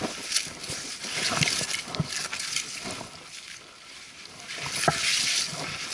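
Twigs, conifer boughs and leafy brush swishing and scraping against the hiker and the camera while he pushes through thick undergrowth. About five sharp knocks cut through the rustling.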